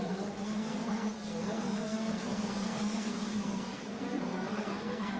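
Engines of 60cc motocross minibikes racing on a dirt track, their pitch rising and falling as the riders work the throttle.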